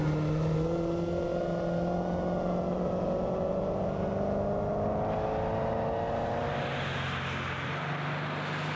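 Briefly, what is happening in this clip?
Ford Falcon Pursuit 250's V8 engine under hard acceleration, its revs climbing and dropping several times through the gear changes.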